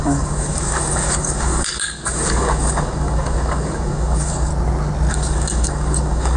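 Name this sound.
clicks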